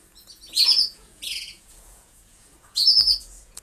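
A small bird chirping in three short bursts of quick, high-pitched chirps.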